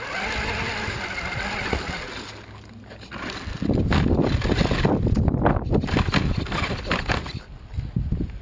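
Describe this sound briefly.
Electric motor of a 1/10-scale RC buggy whining up and down in pitch with the throttle as it drives over grass, picked up by a camera mounted on the car, over rattling tyre and chassis noise.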